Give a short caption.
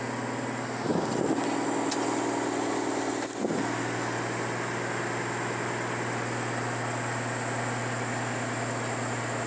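A vehicle's engine running steadily in first gear while it creeps along, heard from inside the cab.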